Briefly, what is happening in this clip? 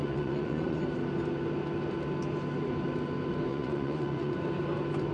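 Cabin noise of a Boeing 737-900ER on the ground, its CFM56 jet engines running at steady low power while it taxis: a constant hum with a steady whine above it.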